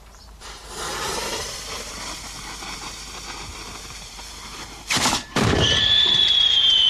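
A firework mortar's lit fuse fizzing for about four seconds, then the gunpowder charge going off with two sharp bangs close together as it fires the shell out of the tube, followed by a long whistle falling slowly in pitch.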